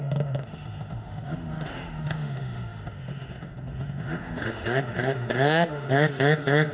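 Snowmobile engine running steadily at low revs, then from about four seconds in revved in quick repeated bursts, about two a second, the pitch rising and falling each time as the sled is worked free of deep powder.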